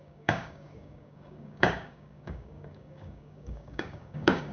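Metal spoon knocking against a stainless steel bowl while mashing boiled potatoes: about six sharp, irregular knocks, coming closer together near the end.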